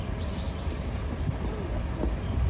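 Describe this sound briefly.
Low, steady outdoor rumble, like wind on the microphone, with a few faint, short chirps of small birds scattered through it.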